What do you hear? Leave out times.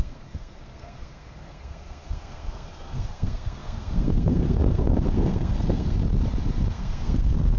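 Wind buffeting the camera's microphone.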